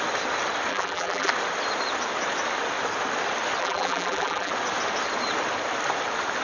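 Steady rushing of flowing river water, with a single sharp click about a second in.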